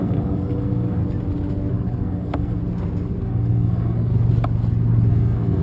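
An engine running steadily with a low hum that swells a little in the middle, and two sharp clicks about two seconds apart.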